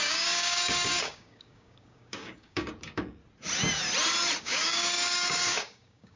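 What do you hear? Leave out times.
Electric screwdriver backing out the two screws that hold the optical drive in a desktop PC case.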